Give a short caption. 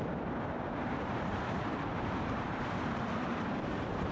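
Steady, loud rush of airflow buffeting the camera's microphone on a paraglider in flight.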